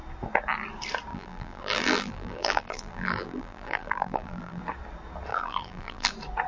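Close-miked chewing of a mouthful of salmon sushi topped with caviar: irregular mouth clicks and smacks.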